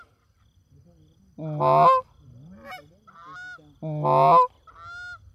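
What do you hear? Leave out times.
Canada goose honks.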